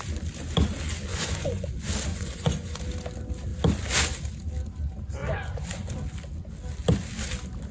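Five sharp wooden knocks at uneven intervals as a small hand tool chops at a standing tree trunk, the first strike the loudest.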